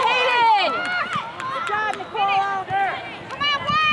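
Several high-pitched voices shouting and calling out over one another, loudest in the first second and again near the end.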